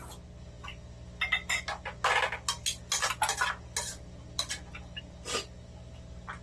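Chopsticks, spoons and a ladle clinking and scraping against metal cooking pans and small bowls as food is served: a quick run of clinks for a few seconds that then dies away.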